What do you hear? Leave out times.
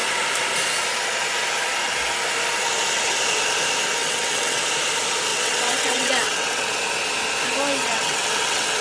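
Hair dryer blowing steadily on a wet dog: rushing air over a steady motor whine.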